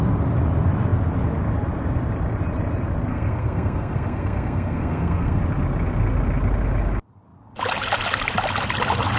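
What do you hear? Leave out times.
Outdoor town ambience across three shots.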